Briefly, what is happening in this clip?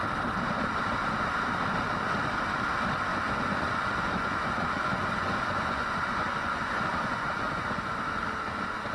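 Suzuki V-Strom 1050XT's V-twin engine running at a steady cruise, mixed with wind rush on the on-board microphone.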